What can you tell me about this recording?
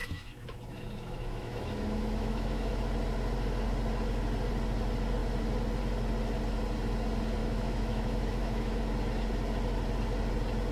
Microwave start
popcorn, food, snack, dm152